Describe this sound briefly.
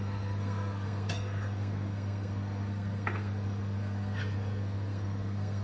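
A steady low hum throughout, with a few faint knocks of a wooden spoon against the frying pan as spaghetti is tossed in its sauce.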